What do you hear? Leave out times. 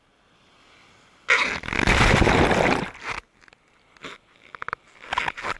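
Broken-wave whitewater surging and splashing around an action camera held at water level: a few small splashes and crackles first.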